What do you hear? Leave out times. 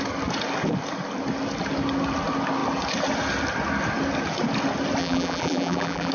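Wind buffeting the microphone over a steady low hum that fades in and out, with a couple of short knocks.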